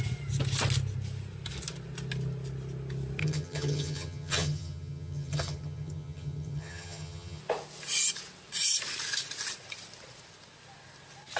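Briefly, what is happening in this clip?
Irregular sharp clicks and snips, as of hand work with a small cutting tool or brittle material.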